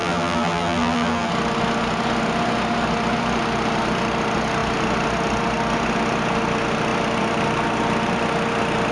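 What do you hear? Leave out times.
A fire-service engine running steadily at constant speed: a continuous drone with a steady hum.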